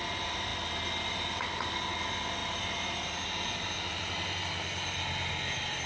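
Electric motor spinning a sanding drum, running steadily with a hum and whine, with no wood against it. Two light ticks come a little under one and a half seconds in.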